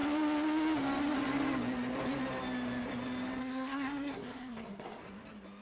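Peugeot 306 Maxi rally car's naturally aspirated four-cylinder engine running hard at high revs, heard from inside the cabin. Its pitch dips a little a few times, and the sound fades out near the end.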